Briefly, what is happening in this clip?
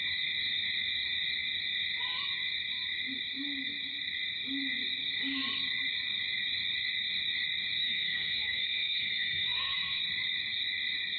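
Night-time nature ambience: a steady, high insect chorus trilling throughout.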